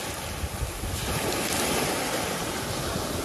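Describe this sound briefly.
Surf washing in over a shingle beach, with wind buffeting the microphone.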